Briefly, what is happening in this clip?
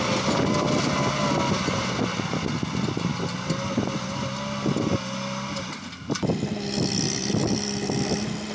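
Kubota farm tractor's diesel engine running steadily under load as it pulls a disc plow.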